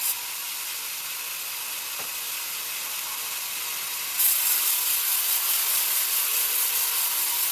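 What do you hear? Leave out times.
Band sawmill's vertical blade ripping a pine cant on a log carriage: a steady, high, hissing sawing noise.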